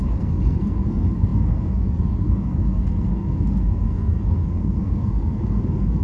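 Cabin noise inside a Boeing 737-800 on approach with flaps extended: a steady low rumble of the CFM56 engines and the airflow over the fuselage, with a faint steady tone above it.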